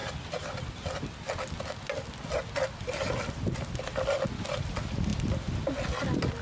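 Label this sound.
spatula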